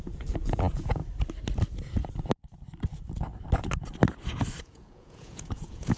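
Scuba gear being handled up close: a BC vest and aluminium-style tank knocking, bumping and scraping in quick irregular clicks and thumps, with rubbing of fabric and straps against the camera. The sound cuts out abruptly for a moment about two seconds in.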